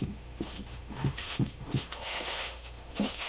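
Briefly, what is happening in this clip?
Hands handling a sneaker, with irregular soft knocks and taps as its laces are pulled through the eyelets and the shoe shifts on the table.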